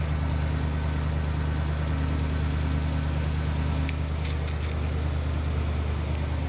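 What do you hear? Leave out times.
1978 Dodge van's 318 V8 engine running at a steady idle, a low even exhaust note.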